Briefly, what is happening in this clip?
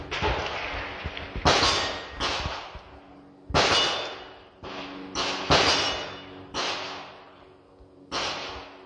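Rifle shots on a range, about eleven spaced unevenly, each trailing off in echo.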